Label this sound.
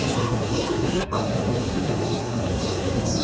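bird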